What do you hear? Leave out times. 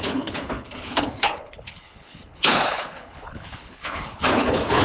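Scrap sheet-metal appliance casings and panels being pulled off a trailer and thrown onto a scrap pile.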